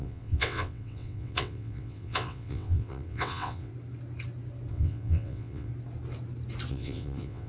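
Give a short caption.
Close-up chewing and mouth sounds of a person eating fried chicken and mashed potato, with scattered short sharp clicks and smacks, over a steady low hum.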